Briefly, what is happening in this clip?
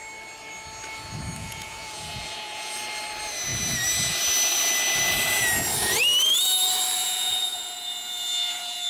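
E-flite Habu 32's electric ducted fan, on an 8S power setup, whining through a takeoff run and climb-out.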